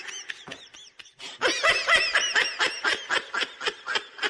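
A person laughing in quick, high-pitched ha-ha bursts, about five a second, with a short lull about a second in before a longer run of laughter.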